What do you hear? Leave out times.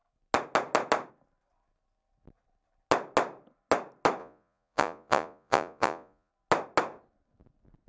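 Rapid pistol fire during an IPSC stage: about twenty shots in quick strings, mostly in pairs and threes.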